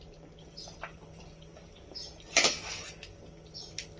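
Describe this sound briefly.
A metal ladle stirring thick chocolate rice porridge in an aluminium pot: wet stirring with a series of short scrapes and knocks against the pot's side and rim.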